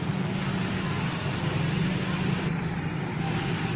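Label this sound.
ambient noise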